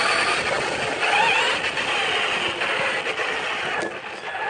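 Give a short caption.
Traxxas Rustler RC truck's electric motor and gears whining, the pitch rising and falling again and again with throttle, over a steady hiss of tyres on wet pavement, picked up close by the truck's onboard camera.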